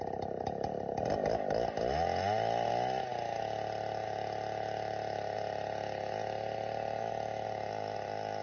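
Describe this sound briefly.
Chainsaw mounted in an Alaskan mill running while ripping a slab off an oak round.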